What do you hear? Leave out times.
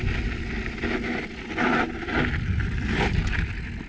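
Mountain bike rolling along a dirt trail: a steady, uneven rush of tyre and wind noise.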